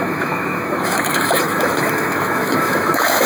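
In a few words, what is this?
fish splash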